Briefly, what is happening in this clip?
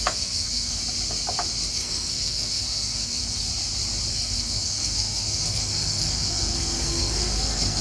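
Insects shrilling steadily in a high, even drone throughout.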